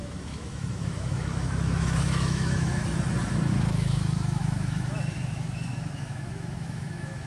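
A low engine hum, louder around the middle and fading toward the end, as of a motor vehicle passing.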